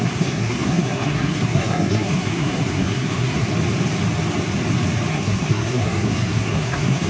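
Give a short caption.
Ground spice paste sizzling in oil in a wok over a gas burner: an even, unbroken hiss.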